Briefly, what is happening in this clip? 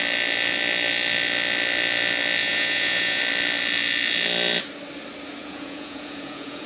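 AC TIG welding arc on aluminum tube at about 77 amps, giving a steady, loud buzz.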